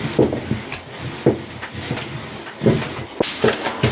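Hands handling and working a thin sheet of fresh egg-pasta dough on a worktop: scattered soft thumps and rubbing, with one sharp knock about three seconds in.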